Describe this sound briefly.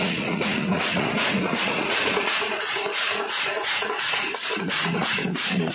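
Procession band of large bass drums and big hand cymbals playing a fast, steady beat.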